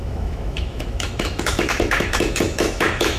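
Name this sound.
clapping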